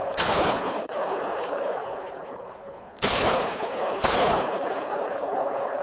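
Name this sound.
gunshot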